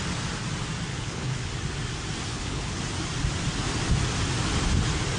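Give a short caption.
Heavy cyclone rain and wind.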